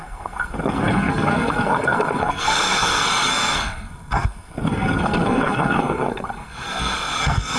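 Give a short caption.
Scuba diver breathing through a regulator underwater.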